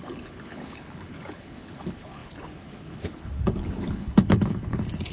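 Kayak paddling: the paddle blade dipping and splashing in river water, with small clicks and knocks of the paddle against the plastic kayak. About three and a half seconds in a louder low rumble comes in, with a few sharp knocks a second later as the paddle is handled.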